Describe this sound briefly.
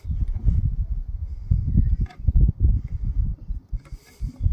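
Wind buffeting the microphone in irregular gusts of low rumble, with short lulls, and a few light handling clicks.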